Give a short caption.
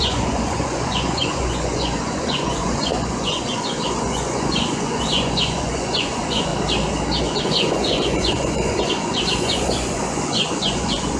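Small songbirds giving short chirps over and over, with a faint steady high hiss behind them.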